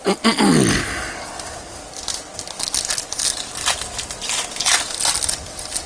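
A foil trading-card pack being torn open and crinkled, a run of crisp crackles through the second half. About half a second in, a short sigh falling in pitch, the loudest sound here.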